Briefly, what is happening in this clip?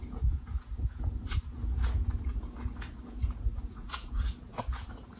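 Close-miked eating sounds of biting and chewing corn on the cob in sauce: irregular crunches and many short wet mouth clicks, over a faint steady hum.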